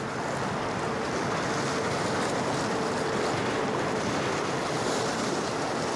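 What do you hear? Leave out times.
Choppy lake water washing and splashing, with wind buffeting the microphone: a steady rushing noise that swells and eases in gusts.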